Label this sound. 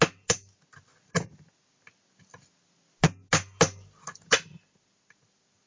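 hammer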